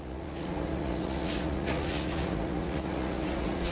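A steady low hum made of several even tones, over a layer of hiss, holding at one level throughout.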